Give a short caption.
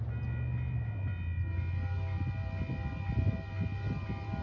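Freight train locomotive blowing its horn for a grade crossing in the standard pattern: long, long, short, long, the first blast fainter and the last ones loud as the train nears.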